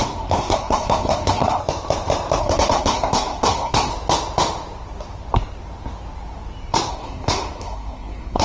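Paintball marker firing a rapid string of shots, about four a second, for roughly five seconds, then a few single shots spaced a second or so apart.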